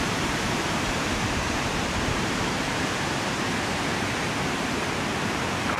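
Steady, even outdoor hiss with two short rustles near the end, about a second apart.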